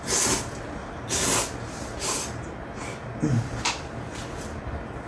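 Ramen noodles being slurped from a bowl: four or five short, hissy slurps about a second apart.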